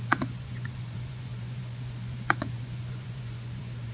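Two faint clicks on a laptop, about two seconds apart, each a quick press and release, as an item is chosen from a drop-down menu, over a low steady hum.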